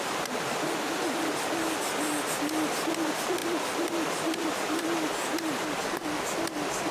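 A stream flowing steadily, with a low hooting call repeated about two to three times a second. Scattered sharp clicks of a knife working on a large catfish on a banana leaf cut through it.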